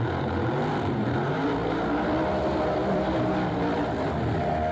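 Top Doorslammer drag cars' engines running loud at high revs, their pitch rising and falling, with more than one engine tone overlapping.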